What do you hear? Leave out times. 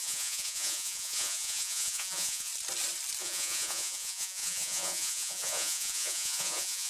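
Fried rice sizzling steadily in a hot pan while it is stirred and tossed with a wooden spoon and a spatula, with short scrapes of the utensils against the pan.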